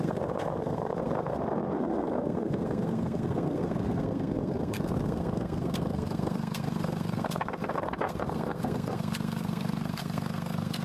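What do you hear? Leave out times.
Small off-road vehicle engine running steadily while riding across lake ice, with wind rushing over the microphone.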